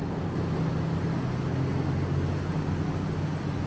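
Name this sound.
engine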